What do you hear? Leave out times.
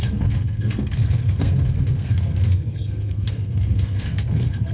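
Steady low rumble of a moving vehicle.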